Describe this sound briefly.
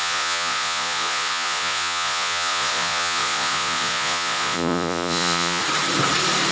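Heavy rain hissing steadily on a paved street.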